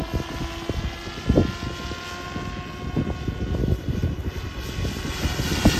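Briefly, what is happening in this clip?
Raw 420 electric radio-controlled helicopter flying high overhead, its rotor and motor giving a thin steady whine. Wind buffets the microphone throughout, and this rumble is louder than the helicopter.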